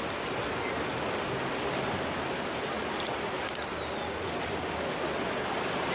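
Steady rushing noise of rough, choppy sea water and surf churning around the rock jetty, stirred by a strong wind.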